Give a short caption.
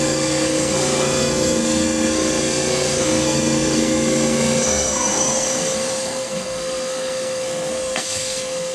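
CNC vertical mill spindle running with a steady whine.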